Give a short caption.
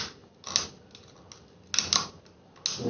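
Small screwdriver turning the screw out of the plastic underside of a Lenovo wired optical mouse.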